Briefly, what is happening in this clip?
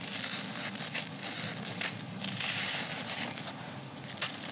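Dry, gritty cement lumps being squeezed and crumbled by hand, a continuous crunching studded with sharp crackles as grit and dust pour onto a pile of rubble.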